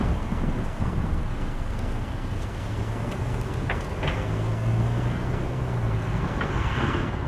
Cl., Bogotá, Colombia - Semi Crowded Atmosphere - Bogota Street
You will hear: various types of vehicles, large and small, car, trucks, bicycles, motorcycles, all of these at different speeds, horn, people walking.
Región Andina, Colombia